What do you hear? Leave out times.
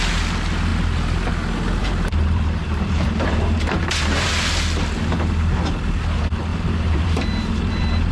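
Outboard motor running steadily as a small boat motors across choppy sea, with water rushing past the hull.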